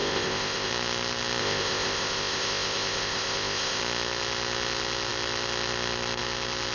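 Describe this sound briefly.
A steady hum with many evenly spaced overtones, unchanging in pitch and level.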